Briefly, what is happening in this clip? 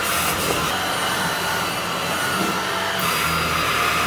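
Cuckoo InsPure PowerClone cordless stick vacuum running steadily as its small brush tool is worked over a fabric sofa cushion.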